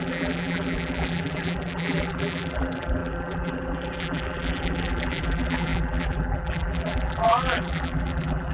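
Steady city street noise of traffic with a low hum. A person's voice is heard briefly about seven seconds in.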